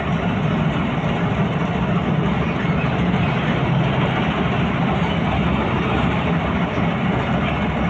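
Combine harvester's engine and cutting machinery running steadily as it harvests rice paddy.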